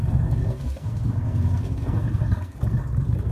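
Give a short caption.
Boat engine idling with a steady low rumble that rises and falls unevenly; the engine has just been brought back into service after winter storage and is running nice.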